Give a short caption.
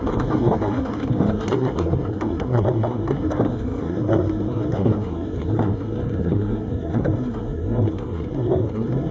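Gale-force wind buffeting a car in uneven gusts, heard from inside the cabin, with wind-driven water spattering steadily on the roof and windscreen.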